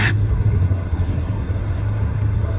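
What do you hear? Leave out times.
Crow cawing.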